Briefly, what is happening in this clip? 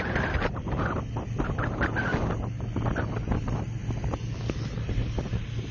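Wind buffeting the phone's microphone in uneven gusts on the open deck of a moving passenger ferry, over a steady low hum from the ferry's engines.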